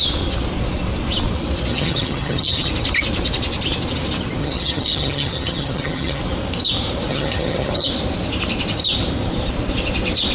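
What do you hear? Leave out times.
House finches at the nest.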